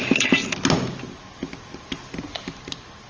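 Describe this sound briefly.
Short plastic-and-metal clicks and taps of insulation-tester test probes being set on the screw terminals of terminal blocks.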